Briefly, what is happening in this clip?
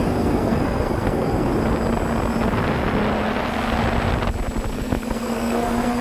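Multirotor drone's propellers and motors humming steadily at one constant pitch, heard from the camera on board.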